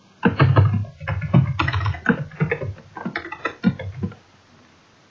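Typing on a computer keyboard: a quick, uneven run of keystrokes that stops about four and a half seconds in.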